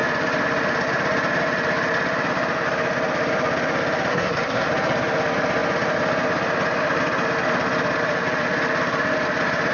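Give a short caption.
Small single-cylinder inboard engine of a katinting outrigger boat running steadily, loud with a fast, even beat.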